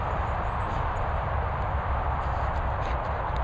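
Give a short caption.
Steady outdoor background noise, a low rumble under a broad hiss, with a few faint clicks.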